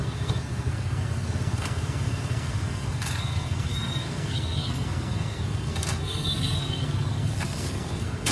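Busy street-market background: a steady low rumble like nearby traffic, with a handful of sharp clacks of things being set down, the loudest near the end.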